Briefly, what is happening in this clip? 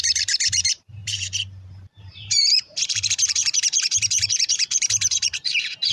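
Male olive-backed sunbird (sogon) singing.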